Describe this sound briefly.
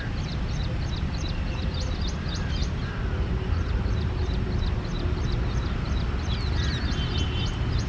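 Small birds chirping in rapid repeated trills and crows cawing a few times over a steady low rumble.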